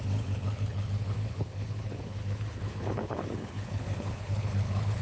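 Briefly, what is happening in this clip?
Kawasaki GPz600R's inline-four engine running steadily through an aftermarket Yoshimura muffler, with a few brief louder moments.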